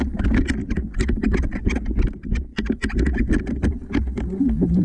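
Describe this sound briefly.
Underwater sound picked up by a submerged camera: a low rumble of moving water with many sharp clicks and crackles, and some low wavering tones.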